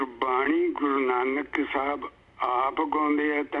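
A man's voice in long, drawn-out phrases, thin and narrow as over a remote call line.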